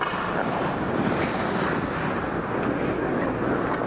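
Steady rushing noise of skating on ice: skate blades scraping the ice and air rushing over a helmet-mounted camera's microphone, with a few faint clicks.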